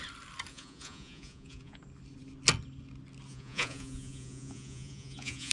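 A few sharp knocks and clicks, the loudest a little after two and a half seconds in and a quick cluster near the end, over a faint steady hum.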